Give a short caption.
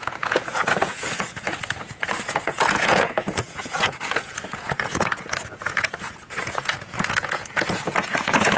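Hands handling the plastic floor head of a Shark Apex vacuum with its motor off: irregular rustling, scraping and clicking of plastic parts.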